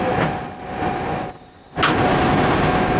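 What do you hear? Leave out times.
Steady ventilation and machinery hum of a submarine's interior.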